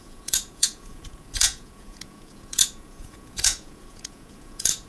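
Chaves Redencion 229 kickstop folding knife being flipped open and shut on its ceramic bearings. The heavy blade snaps into place with a sharp click, seven times, roughly once a second.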